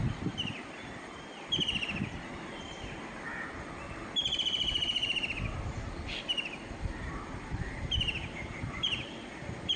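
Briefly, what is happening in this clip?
White-throated kingfisher calling.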